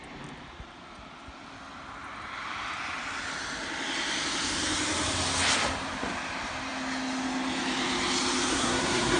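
A passing vehicle's engine growing louder over a few seconds, loudest about five and a half seconds in. A rushing noise and a steady engine hum stay up to the end.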